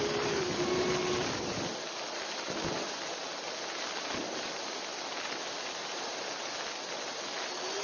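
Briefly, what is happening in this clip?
Onboard sound of a radio-controlled model jet's electric ducted fan.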